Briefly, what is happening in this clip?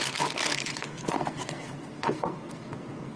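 Thin clear plastic packaging bags crinkling and rustling in irregular bursts as items are pulled out of them, with a few sharp clicks and knocks in between.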